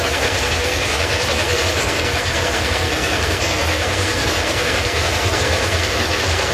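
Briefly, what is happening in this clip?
Climax geared steam locomotive No. 1694 working a test train up a slight grade, heard approaching but not yet close: a steady low rumble that grows slowly louder.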